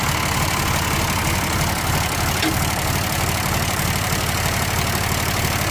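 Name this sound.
tractor engine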